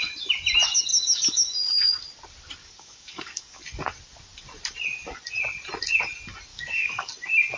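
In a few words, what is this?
songbird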